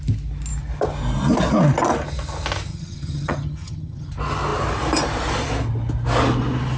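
Small metal parts clinking and rattling as they are handled on a workbench, then a two-stroke engine's aluminium cases knocking once and scraping as the engine is turned around on its wooden stand.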